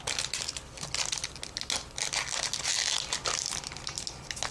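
Foil wrapper of a Pokémon booster pack crinkling as it is handled and opened, a busy run of sharp crackles and rustles.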